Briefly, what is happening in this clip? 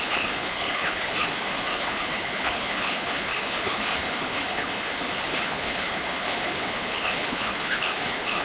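Rain pouring onto a wet concrete courtyard and splashing from a small waterfall over rocks: a steady, even rushing hiss. Clusters of short, high chirps come and go over it.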